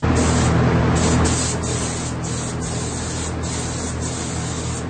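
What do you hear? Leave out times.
Compressed-air paint spray gun hissing in many short bursts as the trigger is pulled and released.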